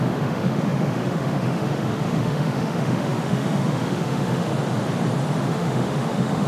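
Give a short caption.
Steady mix of brown noise and white noise: a deep, even rush with a fainter hiss on top, unchanging.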